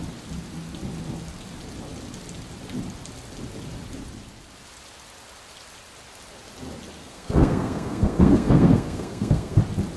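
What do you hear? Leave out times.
Thunderstorm.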